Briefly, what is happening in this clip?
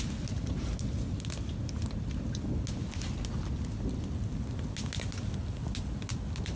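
Wood campfire crackling.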